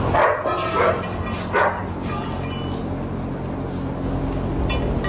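A dog barking, three loud barks in the first two seconds, then a few sharp clicks near the end over a steady low hum.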